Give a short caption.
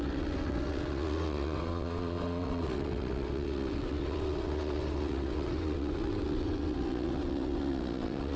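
Aprilia Tuono V4 1100 Factory's V4 engine pulling through a run of curves, its pitch rising and falling as the throttle opens and closes, with a few sudden jumps in pitch at gear changes. Wind rumble on the microphone runs underneath.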